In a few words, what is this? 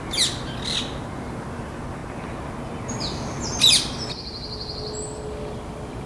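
parakeet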